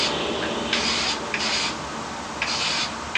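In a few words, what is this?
spray can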